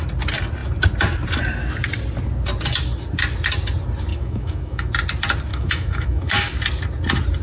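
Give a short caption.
Small clicks and light rattles of instrument-cluster bulb sockets and wiring being handled and twisted into the back of the gauge housing.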